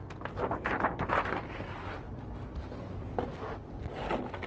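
Light rustling and scraping of a sheet of paper being moved across a wooden desk, with handling noises from a gloved hand, in short scattered bouts.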